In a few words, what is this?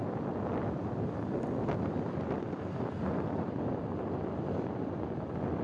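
wind noise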